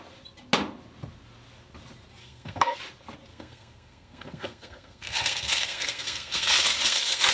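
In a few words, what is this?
aluminium foil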